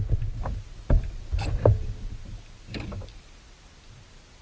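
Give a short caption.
Clicks and knocks of a cast net being gathered and loaded on a kayak, its lead weights clacking and bumping on the plastic hull with low thuds.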